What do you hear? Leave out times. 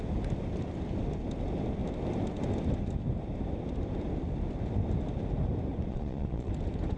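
Wind buffeting a helmet-mounted camera's microphone during a fast downhill mountain-bike descent on a dirt trail, with the bike's tyres and frame giving scattered clicks and rattles.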